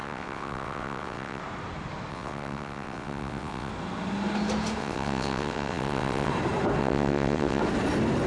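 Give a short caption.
Trams running on street track.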